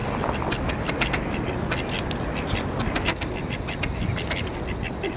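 Mallard ducks on the ice giving many short, sharp calls in quick succession.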